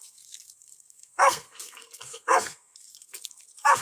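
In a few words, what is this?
dog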